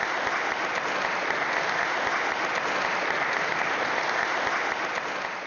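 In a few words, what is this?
applause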